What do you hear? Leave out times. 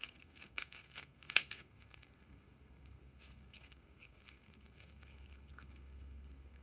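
Clear purple glitter slime being stretched and pulled apart by hand, giving sticky crackling, tearing pops.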